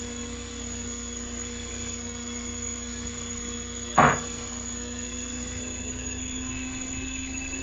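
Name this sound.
hum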